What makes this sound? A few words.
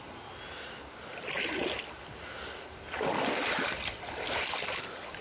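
footsteps in water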